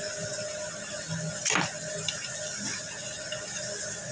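Handmade U-shaped carving gouge set against the edge of a teak board, giving one short sharp click about halfway through, over a faint steady hum and hiss.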